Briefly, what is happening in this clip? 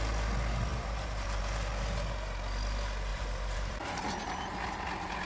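Case 770 backhoe loader's diesel engine running under load while it pushes soil with the front bucket, a steady loud low rumble.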